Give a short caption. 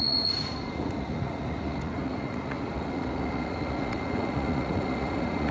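London Underground Piccadilly Line 1973 Stock deep-tube trains running at speed.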